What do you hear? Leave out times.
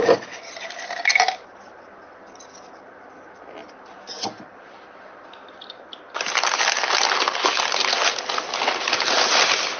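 Bubble wrap and plastic packaging crinkling and tearing in two long stretches as items are unwrapped, broken by a few sharp knocks of a ceramic plate on the tabletop.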